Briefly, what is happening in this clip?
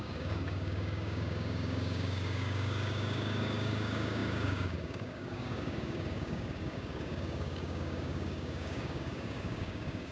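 Honda CB500X motorcycle's parallel-twin engine running steadily under way.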